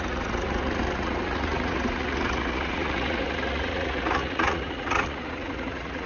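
John Deere 2420 tractor engine idling steadily. Three short sharp noises cut in over it about four to four and a half seconds in.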